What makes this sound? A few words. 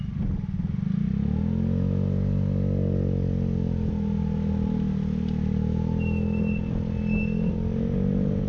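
motorcycle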